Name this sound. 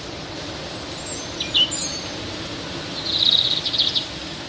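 bird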